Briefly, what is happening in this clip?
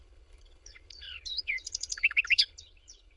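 Birdsong.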